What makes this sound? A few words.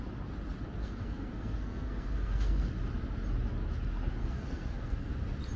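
traffic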